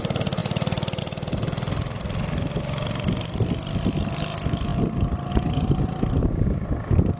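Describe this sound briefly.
Go-kart's small engine running steadily as the kart drives.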